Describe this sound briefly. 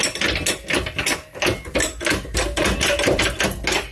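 Socket-wrench ratchet clicking rapidly in long runs with short pauses, as lug nuts on an alloy wheel are worked loose.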